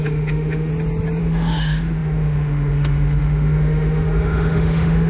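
Car running down the road, heard from inside the cabin. A steady engine hum over road rumble grows gradually louder.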